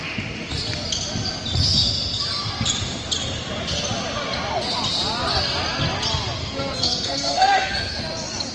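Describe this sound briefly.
Basketball bouncing on an indoor court during play, with spectators' voices over it, echoing in a large gym.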